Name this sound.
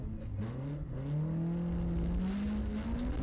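race car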